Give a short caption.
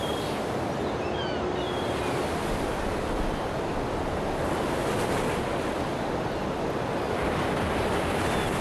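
Ocean surf.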